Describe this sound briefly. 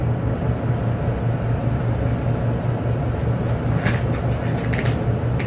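A steady low hum.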